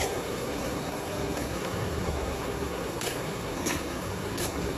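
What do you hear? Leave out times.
A hoe striking the soil in a handful of short, sharp hits.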